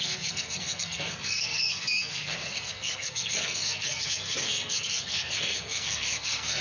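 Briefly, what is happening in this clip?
A flock of caged zebra finches calling all at once: a dense, steady chorus of short high chirps and beeps.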